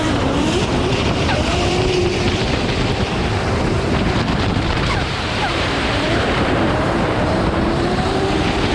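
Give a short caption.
A drift car's 2JZ straight-six engine, in a Nissan S15, revving up and down continuously through a drift run.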